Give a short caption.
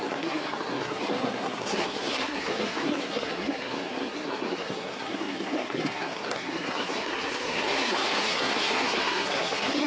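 Fat-tire electric bike riding a wet gravel trail: tyres crunching and hissing through puddles and water running down the track.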